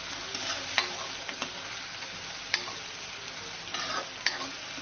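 Chopped onion, green chillies and curry leaves sizzling in hot oil in a kadhai while a steel ladle stirs them, with sharp scrapes and clinks of the ladle against the pan every second or so.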